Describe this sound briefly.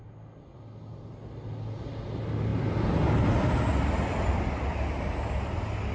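TransPennine Express passenger train passing close by at speed.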